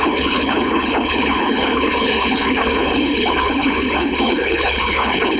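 Tractor-driven paddy thresher running steadily while being fed paddy, with an even, dense mechanical din of the threshing machinery over the low hum of the Sonalika tractor's engine driving it.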